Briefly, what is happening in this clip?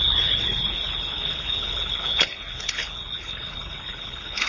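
An alarm sounding one steady, unbroken high-pitched tone over a low rumble of background noise, with a few scattered clicks.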